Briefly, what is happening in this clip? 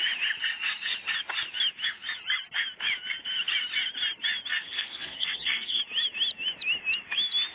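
Birds chirping continuously.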